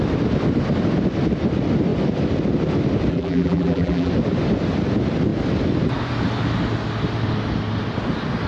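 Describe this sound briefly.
Wind rushing over the microphone of a camera mounted on a moving motorcycle, with the motorcycle's engine humming steadily underneath.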